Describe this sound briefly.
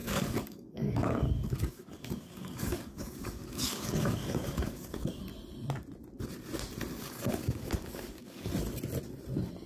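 Plastic bubble wrap and packing crinkling and rustling as it is handled and pulled out of a cardboard shipping box, with irregular sharp crackles.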